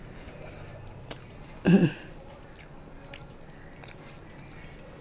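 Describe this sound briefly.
Close-up eating sounds of a person chewing rice and fried fish, with scattered short mouth clicks and smacks.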